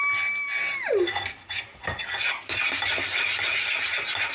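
Metal spoon stirring protein powder into hot oatmeal in a ceramic bowl, scraping and clinking against the bowl's sides. Near the start a brief squeal rises, holds for about a second and drops away.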